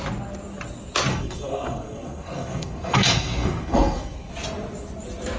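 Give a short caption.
A few separate metallic knocks and clanks as a socket and long torque wrench are fitted onto a large bolt in a steel plate.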